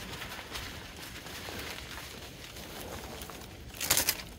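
Mostly quiet, faint rustling as a brown paper wrap around a branch is handled. About four seconds in comes a short, louder burst of crinkling as the red plastic tape is picked up and handled.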